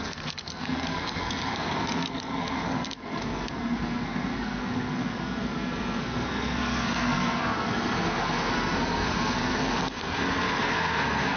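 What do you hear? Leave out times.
Steady street traffic noise.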